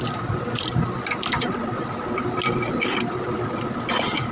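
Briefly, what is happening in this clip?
Hand ratchet wrench clicking in irregular runs as a bolt is turned, over a steady background hum.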